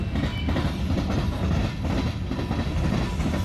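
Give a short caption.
Freight cars of a CSX train rolling steadily past, a continuous deep rumble with a rapid, irregular clatter of steel wheels striking the rail joints and the diamond crossing.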